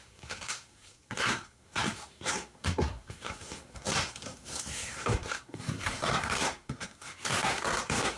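A cardboard shipping box being opened: a blade cutting through plastic packing tape, then the box handled and its cardboard flaps pulled open, in irregular scrapes, rustles and knocks.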